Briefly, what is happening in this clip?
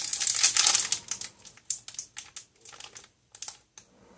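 Hands handling plastic surprise eggs and a toy in a clear plastic bag: scattered clicks and knocks of hard plastic, with crinkling of the plastic wrapper.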